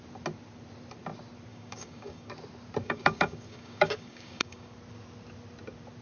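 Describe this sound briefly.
Steel C-clamp being screwed down by hand onto a wooden board against a steel jig.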